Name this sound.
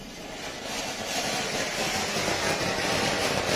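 firework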